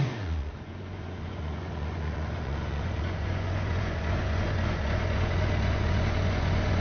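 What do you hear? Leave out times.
2010 Suzuki GSX1300R Hayabusa's inline-four engine running through Yoshimura dual oval end cans, idling nice and throaty.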